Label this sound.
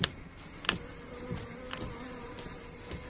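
uncapping fork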